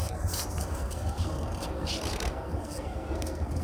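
Steady low rumble of a car driving at road speed, heard inside the cabin, with a couple of brief rustles.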